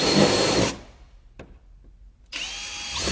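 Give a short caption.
Cordless Milwaukee drill boring 3/16-inch holes through a snowmobile's tunnel: three long runs of a steady motor whine.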